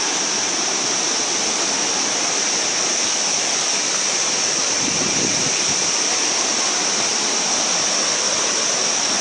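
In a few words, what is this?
waterfall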